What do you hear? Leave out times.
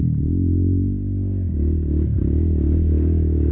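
Trail motorcycle engine running under changing throttle, revving up and down.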